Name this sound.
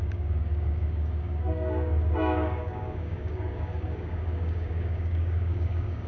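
train horn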